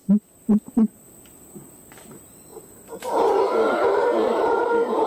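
A few short, deep grunting calls, a man imitating howler monkeys, in the first second; then about three seconds in, a troop of howler monkeys answers with a loud, dense roaring chorus that keeps going.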